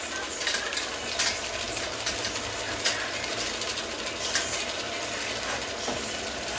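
A metal spoon stirring and scraping in a small metal pan, with a few sharp clinks of spoon on pan scattered through, over a steady hiss.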